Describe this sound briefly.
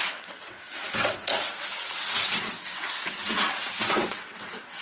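Cardboard carton sliding and scraping against the inside of a larger cardboard box as it is pulled out by hand.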